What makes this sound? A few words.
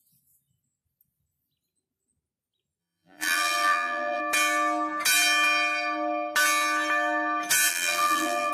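bell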